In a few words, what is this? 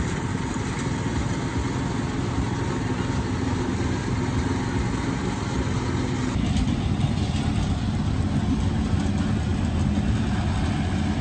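engine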